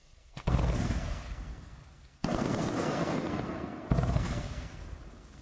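A 25-shot, 30 mm fireworks cake (battery) firing. After a faint hiss, it fires three loud volleys about a second and three-quarters apart, each a sudden bang followed by dense crackling that fades away.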